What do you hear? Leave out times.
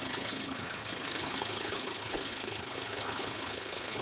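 Belt-driven straw chopper (chaff cutter) powered by a 4 hp electric motor, running steadily and loudly as straw is fed in and chopped.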